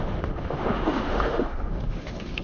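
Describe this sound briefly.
Water splashing and lapping as a retriever swims in through choppy water with a retrieved duck, with many small splashes over a steady wind rumble on the microphone.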